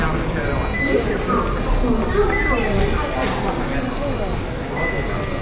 Kaohsiung Main Station, Taiwan - Walking in the station
Walking in the station, Warning sound broadcasting
Kaohsiung City, Taiwan, 16 May 2014, ~12:00